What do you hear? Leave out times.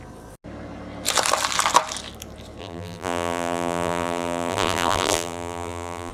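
A car tyre rolling onto and crushing a series of objects in separate bursts: glass nail-polish bottles cracking, and crunchy snacks crunching and crackling. Among the bursts are one sharp crack and a run of quick snaps.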